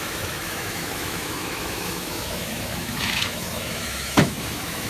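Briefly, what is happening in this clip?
Shotcrete being sprayed: a steady machine drone with the hiss of compressed air blowing concrete out of a hose nozzle onto a wall.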